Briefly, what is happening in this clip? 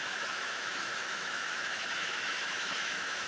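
Heavy monsoon rain falling steadily on trees and palms.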